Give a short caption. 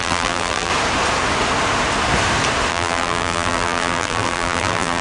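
Steady rain falling, with a few sharper drips ticking through it.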